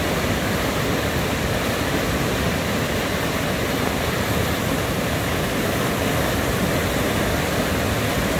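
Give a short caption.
Mountain stream pouring over a small rocky cascade into a pool: a steady, even rush of water.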